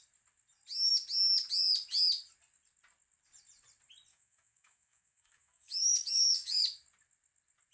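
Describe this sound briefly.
Caged bar-winged prinia (ciblek) giving its threatening calls.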